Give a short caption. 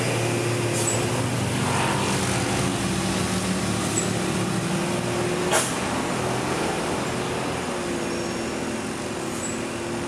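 Heavy trucks' diesel engines running steadily.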